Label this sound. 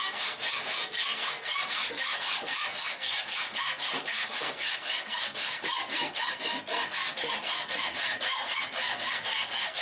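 hacksaw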